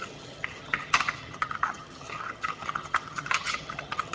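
A slide stirring a milk and detergent mix in the cup of a plastic mastitis-test paddle, making a run of light, irregular clicks and scrapes against the plastic. This is the mixing step of the surf field mastitis test.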